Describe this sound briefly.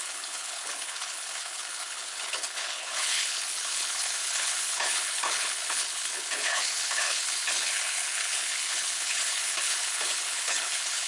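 Minute steak and vegetables frying in a cast-iron skillet.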